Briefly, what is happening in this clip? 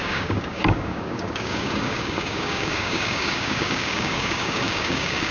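Sharp metal clanks of a cast-iron waffle iron being handled.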